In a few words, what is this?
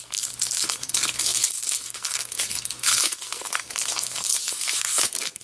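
foil wrapper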